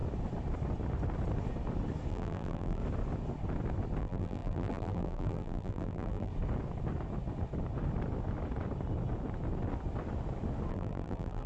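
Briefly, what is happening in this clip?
The Howrah Duronto Express running at high speed, heard from on board: a steady loud rumble with rapid clatter of the wheels over the rails and rushing wind, as an express train goes by on the next track and the train runs straight through a station.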